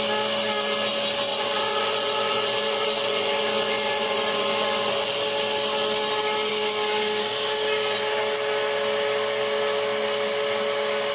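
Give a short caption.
Spindle of a 3040 desktop CNC router running with a steady whine as its bit mills into a wooden board, over the steady rush of a dust-extraction vacuum.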